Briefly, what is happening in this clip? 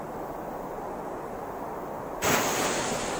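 A single sharp click.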